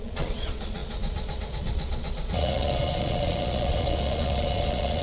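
Kohler 24RCL 24 kW liquid-cooled standby generator starting: the starter cranks the engine in even pulses for about two seconds, it catches about two and a half seconds in, and it settles into an extremely quiet, steady run at 1800 RPM.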